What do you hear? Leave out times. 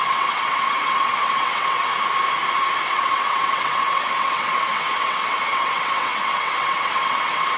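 Jet turbine running steadily near a B-52 bomber: a loud, even, high-pitched whine over a rushing hiss.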